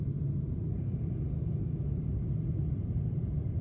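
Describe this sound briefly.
Steady cabin noise inside a Boeing 777-200ER airliner: a loud, even rumble of engines and airflow, with a faint steady engine whine above it.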